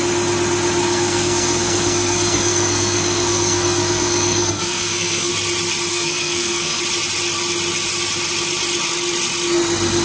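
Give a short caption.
Diesel pump test bench driving a CAT 320D fuel pump at 500 rpm during a pressure test, a steady mechanical running hum with a constant whine.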